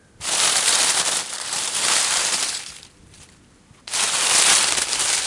Movement of dry leaves bush
bush, foliage, leaf, leaves, rustle, rustling, texture, tree